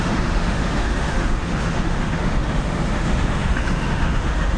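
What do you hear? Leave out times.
Caterpillar D8K crawler tractors working with a towed scraper box: heavy diesel engines running under load over the clank and rattle of steel tracks.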